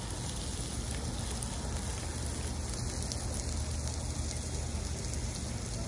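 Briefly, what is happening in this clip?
Cheese-topped scallops in their shells sizzling and crackling on a wire grill over hot charcoal, under a low rumble.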